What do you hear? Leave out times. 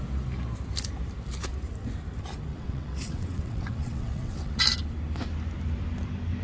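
Steady rumble of road traffic.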